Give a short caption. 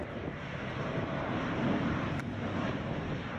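Jet airliner's engines passing close by.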